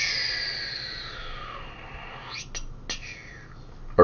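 A person's long breathy exhale, like a soft whispered sigh, falling in pitch and fading over a couple of seconds, followed by two or three light clicks.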